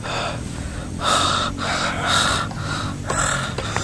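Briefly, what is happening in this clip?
A person's rapid, heavy breathing close to the microphone.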